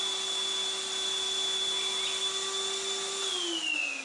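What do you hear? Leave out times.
Canister vacuum cleaner running with a steady high motor whine.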